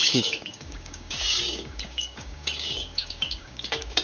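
Metal skimmer clinking and scraping against the inside of a hot kazan: a run of sharp, irregular clinks with short scrapes in between.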